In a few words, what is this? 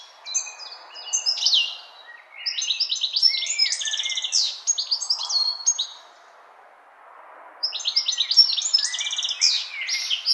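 songbird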